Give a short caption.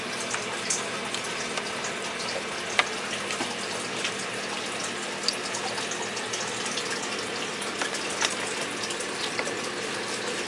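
Steady running water with a faint hum under it, broken now and then by a few sharp clicks.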